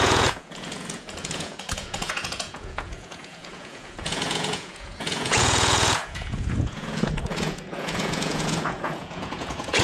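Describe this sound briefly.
Electric gel blaster firing on full auto in four bursts.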